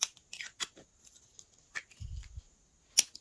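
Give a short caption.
Hands handling small plastic containers and decorations.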